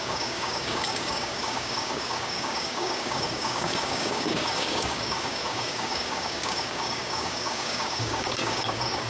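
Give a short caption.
Steady chirping of crickets, with scattered crackles and knocks as molten aluminium is poured into a lost-foam sand mould and the foam pattern burns off at the sprue.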